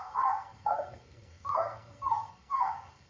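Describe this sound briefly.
17-day-old Labrador retriever puppies whimpering: a string of short, high cries, each falling in pitch, coming in clusters with pauses between them.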